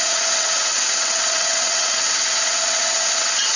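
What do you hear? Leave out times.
A 2-by-48-inch Baldor belt sander/grinder running, its abrasive belt grinding a soft-steel lathe threading tool against the flat platen: a steady, loud, hissing grind with a faint hum that comes and goes.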